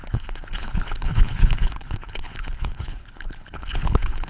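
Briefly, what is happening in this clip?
Mountain bike clattering at speed down a rocky, root-strewn forest trail: a dense, irregular run of rattles and knocks from the bike, with heavy dull thumps as the wheels hit rocks and roots.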